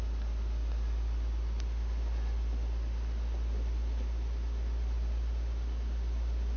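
A steady low hum with a faint hiss over it, unchanging throughout.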